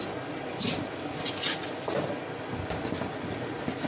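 Kitchenware clacking and knocking as a metal mesh strainer is set back on a stainless steel pot and a frying pan of spaghetti is shifted on a glass-ceramic hob. There is a sharp clack just after the start and a louder one about half a second in, then a few lighter knocks and ticks.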